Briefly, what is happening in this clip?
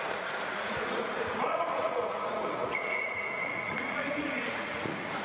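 Ice hockey play: hockey sticks and puck knocking and clacking over a steady wash of skate and rink noise, with players shouting.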